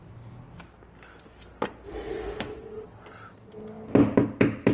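A quick run of about five sharp taps near the end, a tap-down tool being struck against a car door panel to knock down a high spot raised by a glue pull. A single small click comes about two seconds earlier.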